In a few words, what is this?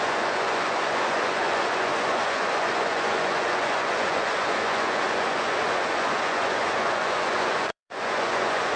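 noise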